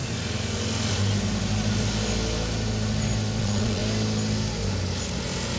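Off-road trial vehicle's engine running under load and revving, its note rising about half a second in and falling back around four and a half seconds in.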